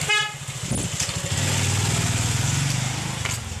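A small motor vehicle passing close by, its engine running with a low, fast pulse that swells in the middle and fades away. A short horn toot sounds near the start.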